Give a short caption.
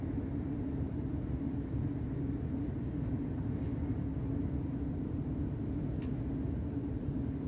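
Cabin running noise of a Class 360 Siemens Desiro electric multiple unit at speed: a steady rumble of wheels on rail with a constant low hum.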